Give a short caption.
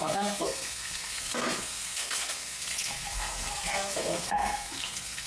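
Food sizzling in a frying pan, a steady hiss, while a knife knocks on a wooden cutting board as a cooked ribeye steak is cut.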